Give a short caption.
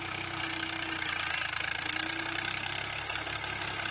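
A 480 tractor's diesel engine runs steadily under load as it pulls a cultivator through the soil.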